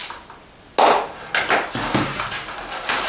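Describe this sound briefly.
Handling noise of a portable tyre-inflator compressor's plastic case being lifted, turned over and set down, with its cords and air hose rustling.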